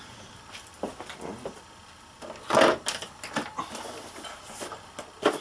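Boxes being handled on a bench: a plastic die-set case put down and a cardboard box picked up. Scattered light knocks and rustles, with one sharper knock about three seconds in.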